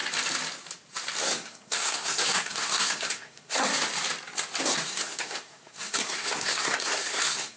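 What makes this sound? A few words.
newspaper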